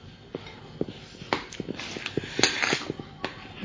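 Metal spoon stirring thick pancake batter in a ceramic bowl, making scattered light clicks and scrapes against the bowl.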